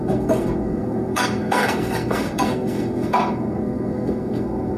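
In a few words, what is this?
pan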